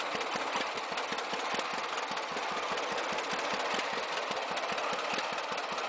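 John Deere 60 two-cylinder tractor engine idling: a steady, even beat of low pops.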